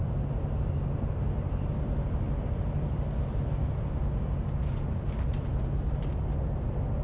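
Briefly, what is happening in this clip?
Cab-interior sound of a MAN TGX 18.470 truck cruising: the steady low drone of its 12.4-litre straight-six diesel together with tyre and road noise.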